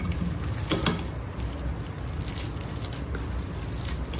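Creamy rice being spooned out of a pot into a serving dish: soft wet scooping and scraping, with a couple of clinks of utensil on dish about a second in.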